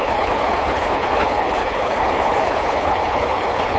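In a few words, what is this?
freight train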